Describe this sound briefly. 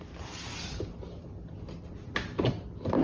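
Hard plastic clicks and knocks, at irregular intervals, from a Madjax LED headlight housing being pushed and worked into the trimmed opening in a Club Car Tempo's plastic front cowl.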